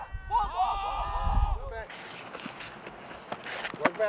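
A person's long drawn-out shout on a football practice field, over low wind rumble on the microphone. About two seconds in the sound cuts abruptly to quieter open outdoor air with a few light knocks.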